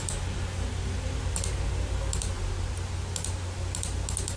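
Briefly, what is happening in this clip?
Sparse clicks from a computer mouse and keyboard while a ladder-logic program is edited: single clicks and short runs of several in quick succession, over a steady low electrical hum.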